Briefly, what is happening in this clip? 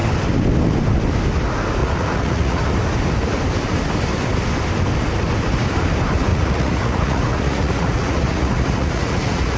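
Riding noise of a Honda VTR250 motorcycle cruising at about 110–115 km/h on an expressway: a steady, loud rush of wind over the microphone with road noise, unchanging throughout.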